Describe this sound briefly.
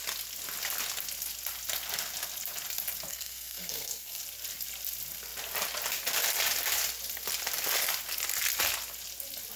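Ground meat and shredded cabbage sizzling steadily in a frying pan on a gas stove.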